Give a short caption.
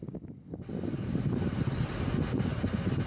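Car cabin noise while driving.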